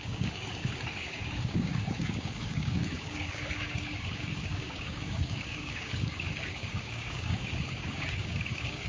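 Pond water trickling steadily, with a low, uneven rumble underneath.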